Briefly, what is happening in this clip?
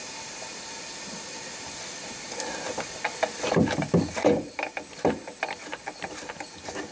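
Compressed air hissing steadily through the leakdown tester into the engine cylinder, which holds about 86 of 90 psi with a little leakage past the rings.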